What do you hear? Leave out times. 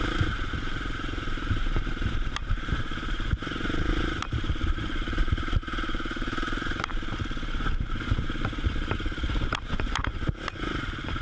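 Enduro motorcycle engine running under changing throttle while riding over rough, rutted dirt.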